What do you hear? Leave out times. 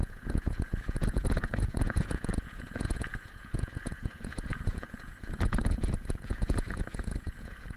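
Mountain bike rolling over a loose gravel road: the tyres crunch on the stones, and the bike and its camera mount rattle and knock over the bumps.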